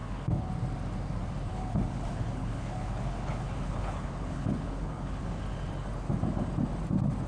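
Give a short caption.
Distant aerial fireworks shells bursting: irregular booms, sometimes several in quick succession, over a steady low rumble.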